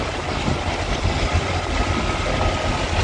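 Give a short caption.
Steady road and wind noise from a moving car, a low rumble with a hiss of wind over it.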